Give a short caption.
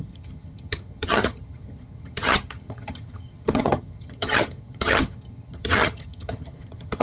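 Sealed trading-card boxes being handled on a table.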